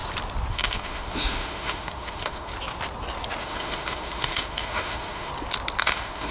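Maize leaves and husks rustling and crackling as a hand parts and feels the young corn ears, with a few sharp snaps scattered irregularly through it.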